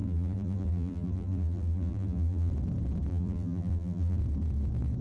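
Steady low rumble of a car driving slowly on a paved road, heard from inside the cabin: engine and tyre noise.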